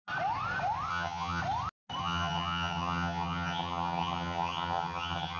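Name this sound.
siren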